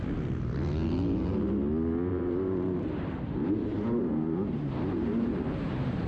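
Yamaha YZ250F's 250 cc four-stroke single-cylinder engine heard from on board the bike, revving hard under racing throttle, its pitch rising and falling several times as the rider gets on and off the gas.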